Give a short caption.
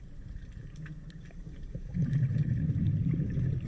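Underwater noise picked up through a dive camera's housing.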